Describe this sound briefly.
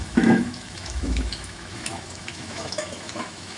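Egg and vegetable filling sizzling and crackling in a hot pan as a wooden spatula stirs it.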